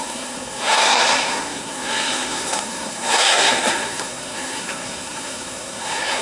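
A hiker breathing hard close to the microphone: three heavy breaths about two and a half seconds apart, over a faint steady hum.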